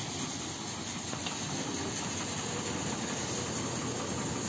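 Grain conveyor elevator running steadily while it loads grain into a tractor trolley. Its motor hums under a continuous hiss of grain.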